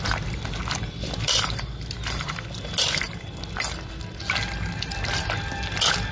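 Water sloshing and splashing in a steel bowl as hands stir and rub cubes of white pumpkin to wash them, in irregular splashes about a second apart, the strongest about a second in.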